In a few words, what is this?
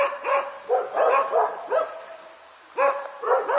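puppy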